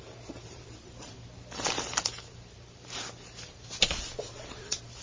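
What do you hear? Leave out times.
Rustling and crinkling of a black nylon tripod carry bag being handled, its drawstring loosened and the bag pulled along the folded tripod, with scattered sharp knocks and scrapes.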